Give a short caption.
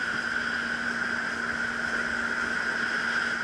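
Jet ski running steadily at cruising speed: an even engine whine with no revving, over rushing water and wind noise.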